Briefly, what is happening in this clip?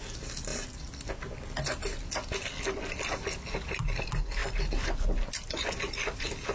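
Close-miked eating: slurping hot pot noodles and wet chewing of skewered fried balls, with a dense stream of small mouth clicks and smacks and a few dull low bumps.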